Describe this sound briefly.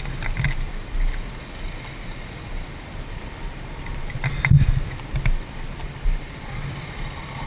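Shallow creek water running over granite slabs, heard as a steady wash.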